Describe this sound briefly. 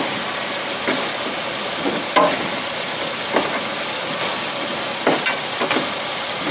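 Irregular light clicks and knocks of hands and the mounting bolt working at a Chevrolet Uplander's plastic headlamp assembly, over a steady background noise.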